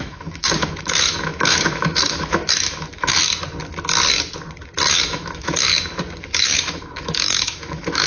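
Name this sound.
ratchet wrench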